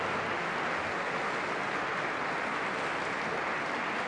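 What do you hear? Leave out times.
Concert-hall audience applauding steadily at the close of a live performance of a work for tenor and string orchestra.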